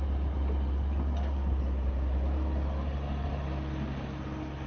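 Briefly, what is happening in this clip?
Heavy diesel engine of a construction machine running, its note rising and falling with the load, with a few sharp metallic knocks.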